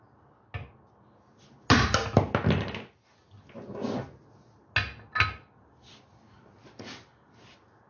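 Hammer striking a steel socket to drive a Subaru wheel hub into its new bearing without a press. A quick run of ringing metal blows about one and a half seconds in, then two sharp strikes and a few lighter metal knocks.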